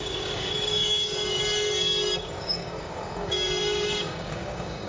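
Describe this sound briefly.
Street traffic with vehicle horns honking.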